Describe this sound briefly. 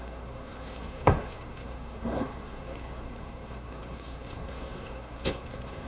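Small craft scissors snipping off excess yarn.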